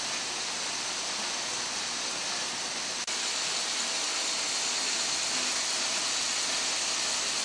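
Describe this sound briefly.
Syringe production machinery running: a steady hissing machine noise with no distinct beat, which jumps up or down in level a few times.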